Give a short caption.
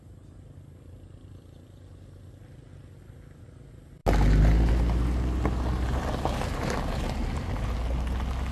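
Homemade truck's engine running, first as a faint low rumble.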